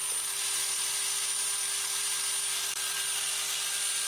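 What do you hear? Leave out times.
Lomax LM-2350B 100 mm electric angle grinder running free with no load.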